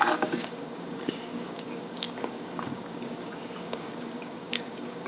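Soft chewing and mouth sounds of French toast being eaten, with a short noisy burst at the start and scattered small clicks.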